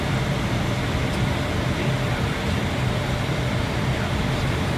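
Steady cockpit noise of an Airbus airliner on approach: rushing airflow and air-conditioning hum over a low drone, with no distinct events.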